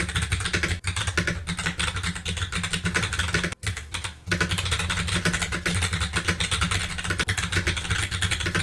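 Fast typing on a computer keyboard: a dense run of key clicks with short pauses about a second and three and a half seconds in.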